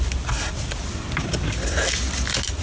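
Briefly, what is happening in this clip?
Paper crafting at a work surface: cardstock pieces being handled, glued and pressed down, with a liquid glue bottle in use.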